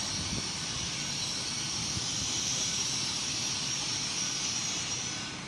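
Train standing at the station with its engines running: a steady high hiss over a low rumble, the hiss dying away near the end.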